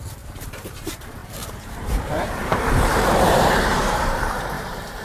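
A passing road vehicle: its noise swells about two seconds in, is loudest for a second or two, then fades near the end.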